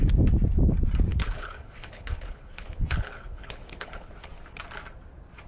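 Sewer inspection camera's push cable being pulled back out of the drain: handling noise and scattered short clicks and scrapes, with a loud low rumble in the first second and a half.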